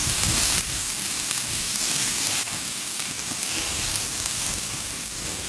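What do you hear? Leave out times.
Campfire burning: a steady hiss of flames and embers with a few sharp crackles and pops scattered through it.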